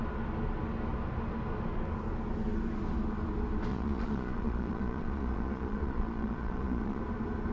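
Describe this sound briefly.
Steady mechanical hum with a low rumble, heard inside an enclosed ferris wheel gondola as it moves past the boarding platform.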